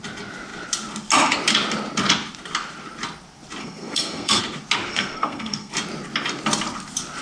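Scattered small metallic clicks and taps with light rustling: hands fitting a bolt into the lower mounting bracket of an aftermarket intercooler. The sharpest tap comes about a second in, and a few more follow.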